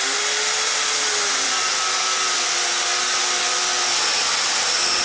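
Westfalia 500 W mini plunge-cut circular saw running at full speed and cutting into a piece of timber, a loud steady whine over cutting noise that sags slightly in pitch about a second in.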